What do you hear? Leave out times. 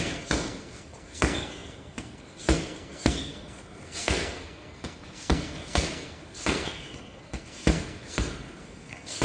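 Boxing gloves punching a Fairtex heavy bag in quick combinations: about thirty thuds, mostly in pairs and threes.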